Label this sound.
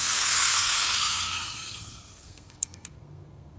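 fizzing liquid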